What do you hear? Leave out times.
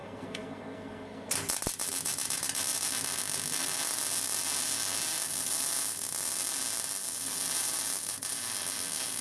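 Wire-feed (MIG) welder running one long continuous bead on steel.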